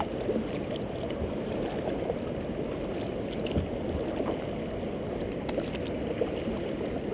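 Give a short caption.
Water gurgling and lapping against a kayak's hull as it is paddled, with the paddle blade dipping into the river. A steady wash of water noise with small scattered splashes and ticks.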